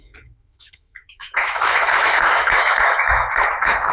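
Audience applauding, beginning about one and a half seconds in after a brief hush, with a dense patter of many hands and a few sharper individual claps standing out.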